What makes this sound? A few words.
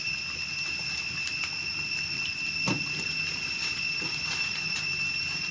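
ambience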